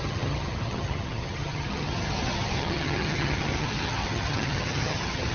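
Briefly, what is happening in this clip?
Steady hiss of rain falling on wet ground.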